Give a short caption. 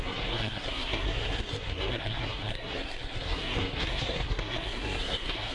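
Ohmi Railway electric train running, heard inside the passenger car: a steady rumble of wheels and motors with a low hum and a few faint clicks.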